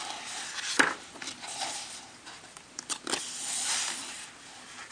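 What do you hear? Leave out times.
Pages of a paperback book being turned one after another: several soft paper rustles, a few of them starting with a sharp flick.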